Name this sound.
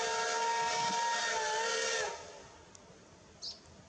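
steam whistle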